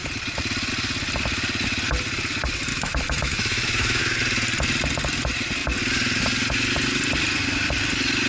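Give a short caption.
Small four-stroke single-cylinder trail dirt bike running as it is ridden, engine speed rising and falling, with many sharp clacks and knocks throughout.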